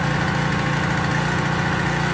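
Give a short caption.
Briggs & Stratton 175cc overhead-valve engine on a Craftsman pressure washer running steadily at speed, with the high-pressure spray hissing.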